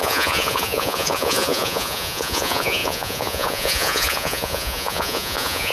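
Coconut-milk fish curry bubbling in a wok, a steady mass of small pops, with scattered sharper clicks of a ladle against the metal as curry is scooped out.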